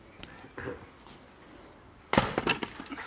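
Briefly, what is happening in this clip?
Firewood being split with an axe.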